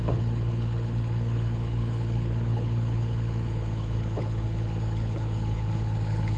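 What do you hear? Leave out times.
Kubota U10-3 micro excavator's diesel engine running steadily while it lifts a bulk bag of gravel.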